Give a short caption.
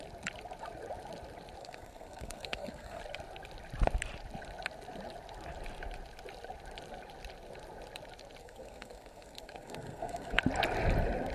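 Underwater ambience heard through an action camera's waterproof housing: a steady, muffled watery rush with many scattered small clicks.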